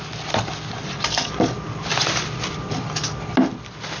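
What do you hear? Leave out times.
Handling noise from unpacking a cardboard box: soft rustling of a thin foam wrapper and scattered light taps and clicks as the rolled-up sling is lifted out.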